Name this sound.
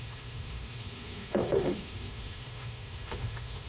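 kitchen sounds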